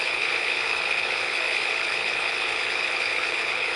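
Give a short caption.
Visible V8 model engine test rig running steadily during the run-in of a new crankshaft: an even mechanical whir with a steady high whine and a light rattle of the spinning rotating assembly.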